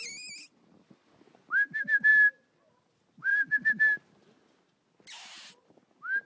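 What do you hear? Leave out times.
Recall whistling to call gundogs: four short runs of rapid pips at one steady pitch, each starting with a quick upward slide.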